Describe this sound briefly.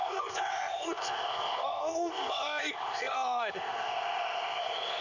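A man shouting excitedly in several long held yells, the last one falling in pitch, over crowd noise at the moment of a knockout.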